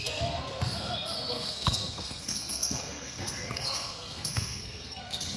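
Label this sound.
basketball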